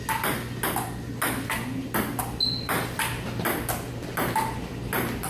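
Table tennis rally: the ball clicking sharply off the paddles and the table in a quick back-and-forth, about three clicks a second, with a slight ring in the room.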